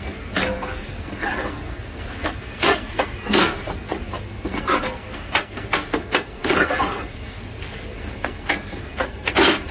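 Metal ladle scraping and knocking against a metal kadhai as a thick vegetable mash is stirred and pressed, in irregular clinks and scrapes.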